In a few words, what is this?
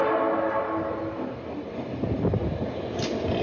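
subway train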